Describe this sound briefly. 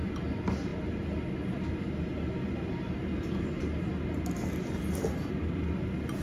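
Tableware clinking.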